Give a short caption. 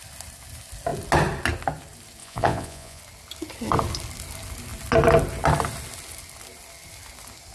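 Beaten egg poured into hot oil in a nonstick frying pan.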